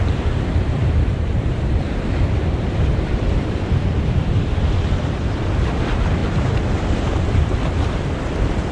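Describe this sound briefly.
Surf breaking and washing over a rocky reef, with wind buffeting the microphone.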